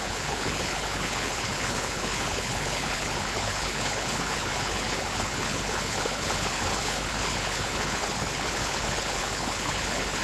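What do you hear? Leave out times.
Steady rushing noise of water and wind from a boat under way on open water, with a constant low rumble underneath.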